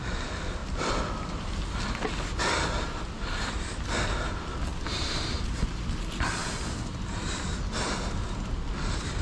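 A cyclist breathing hard while riding a dirt trail, a puff every half second to a second, over a steady low rumble of wind on the microphone and the bike rolling. Two sharp clicks, about one and a half and six seconds in, as the bike goes over bumps.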